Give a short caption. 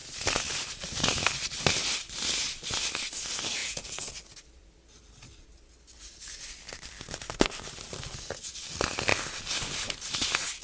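Hands crushing and crumbling pressed baking soda cups: a dry, dense crunching and crackling of chalky chunks breaking apart.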